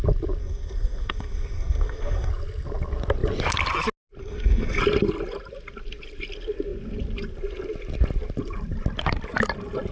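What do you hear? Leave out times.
Water gurgling and sloshing around a handheld action camera as it dips in and out of the sea, heard muffled while under water, with splashes at the surface.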